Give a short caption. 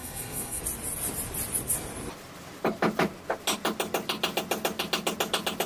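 A toothbrush scrubbing the steel lathe spindle and pulley with solvent in quick strokes.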